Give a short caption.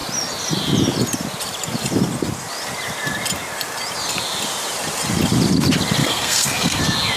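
Small hand trowel digging and scraping into crumbly soil while broad bean seedlings are planted out.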